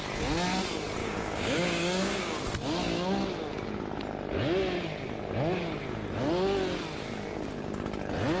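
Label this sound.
chainsaw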